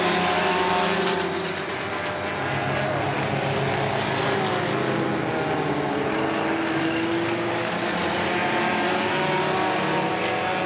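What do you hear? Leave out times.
Enduro race cars' engines at full throttle on an oval track, several running at once, their pitch rising and falling as cars pass and lap.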